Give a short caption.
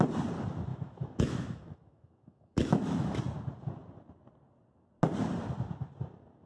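Consumer aerial fireworks.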